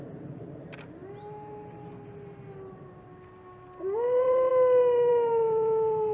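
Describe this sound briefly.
White wolf howling.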